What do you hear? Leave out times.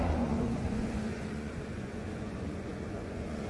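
Steady low engine hum over the wash of small waves.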